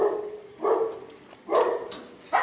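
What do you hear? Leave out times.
A dog barking repeatedly, a string of short barks at uneven gaps.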